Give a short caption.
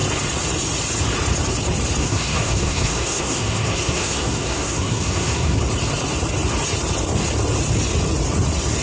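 Mil Mi-8 helicopter's twin turboshaft engines and rotors running on the ground before take-off, a steady loud roar with rotor chop.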